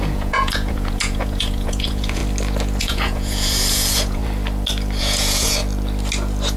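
Close-miked eating sounds: scattered wet mouth clicks and smacks from chewing, with two brief hissy rustles about halfway through as fingers tear at the curried chicken on the plate, over a steady low hum.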